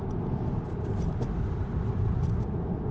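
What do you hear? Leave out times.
Steady road and tyre noise heard from inside a Tesla electric car's cabin at highway speed, a low, even rumble with a few faint ticks and no engine note.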